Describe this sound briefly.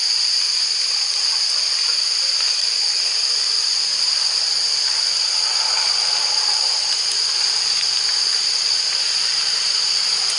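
Steady, high-pitched insect chorus droning without a break in forest trees.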